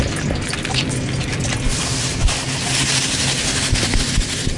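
Plastic bag of fish and breading mix being handled, with faint rustling and several soft low thumps, most of them near the end.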